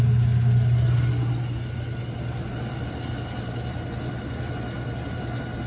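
Whirlpool washing machine with an agitator running, a steady low hum that eases off slightly about two seconds in. It carries a rattling, grinding noise that the owner thinks comes from the pump.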